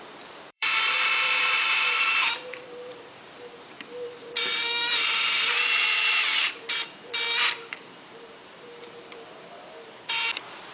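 Cordless drill-driver motor whining in bursts as it runs screws into the housing of a viscous fan clutch. There are two longer runs of about one and a half and two seconds, then a few short blips as the screws seat.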